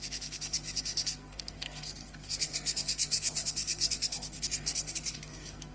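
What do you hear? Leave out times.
Small grub screws rubbed back and forth by hand on sandpaper to grind their ends flat.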